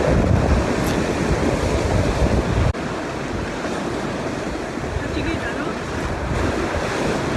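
Ocean surf washing over a rocky shore, with wind buffeting the microphone. The gusts are heavier at first, and the overall level drops suddenly about three seconds in, leaving a steadier wash of surf.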